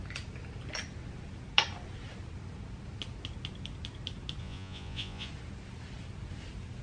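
Hands handling a small bottle of hair oil and rubbing the oil between the palms: a few separate clicks, one sharper tap a little under one and a half seconds in, then a quick run of light wet clicks for about two seconds, over a low room hum.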